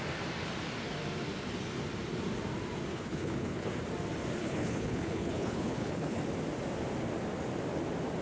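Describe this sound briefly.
Large storm-swell waves breaking and washing up a sandy beach: a steady rush of surf, swelling and easing slowly with no pauses.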